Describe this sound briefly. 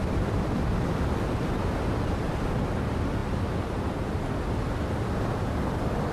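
Heavy surf and gale wind: a loud, steady rush of waves breaking against a rock breakwater.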